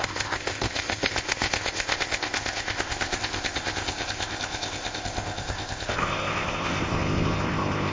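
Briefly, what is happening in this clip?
Birds chirping.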